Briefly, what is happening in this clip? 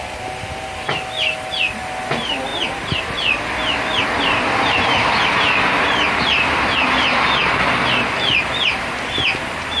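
Chickens calling.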